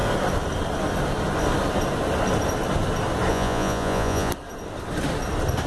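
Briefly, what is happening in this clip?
Cabin sound of a Neobus Mega Plus city bus on a Mercedes-Benz OF-1519 BlueTec 5 chassis under way: its diesel engine running with steady road noise.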